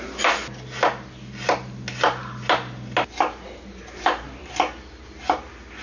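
Kitchen knife slicing garlic cloves on a plastic cutting board: about eleven sharp knocks of the blade on the board, roughly two a second.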